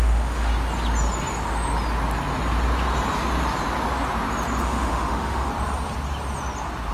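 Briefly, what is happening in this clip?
Low steady rumble of a Class 172 diesel multiple unit's engines running at the station, with birds chirping over it.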